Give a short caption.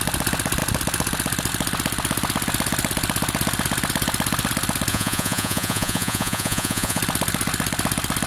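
Modified Honda GX200 engine with a bored 76 mm piston being run in: it idles steadily with a fast, hard firing rhythm.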